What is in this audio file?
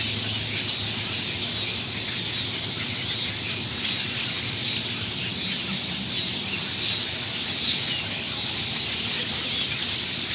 Soundscapes > Urban
AMBUrbn Late Summer Evening Chorus Cicadas Birds Insects Pedestrians Chatting Passing Vehicles Downtown Kansas City Street River Market Usi Pro AB RambleRecordings 001
This is the sound of the street outside of my apartment in Downtown Kansas City, Missouri. This was recorded on a Friday evening, around 21:00h in late August. The original intention was to capture just the birds and cicadas, but being a busy Friday night, I also caught some pedestrian chatter and vehicle traffic. My mics are a pair of Uši Pros, mounted on a stereo bar in an AB configuration on a small tripod. The mics were placed in an open window facing a parking lot and street, with a busy pedestrian path nearby. The audio was lightly processed in Logic Pro, basically just to cut the lows and very slightly boost the mid-high frequencies where the birds and cicadas were making the most noise. The weather was in the low 20s celsius, fairly humid, and overcast.
ambience, birds, chatter, cicada, cricket, evening, field-recording, insect, nature, night, pedestrians, summer, traffic